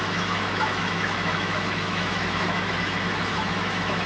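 Aquarium pump and filter equipment running: a steady low hum with water fizzing and trickling over it.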